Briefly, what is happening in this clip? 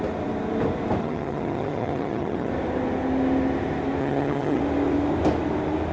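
Interior running sound of a JNR 201-series electric train, heard in the MoHa 200 motor car: the traction motors and WN-drive gears whine, rising in pitch as the train picks up speed.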